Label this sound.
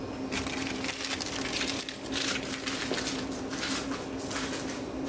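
handling noise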